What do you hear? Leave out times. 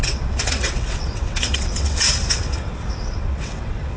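Scattered light clicks and clinks, three of them sharper and louder, over a steady low rumble.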